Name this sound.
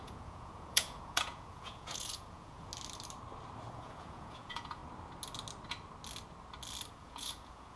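ratchet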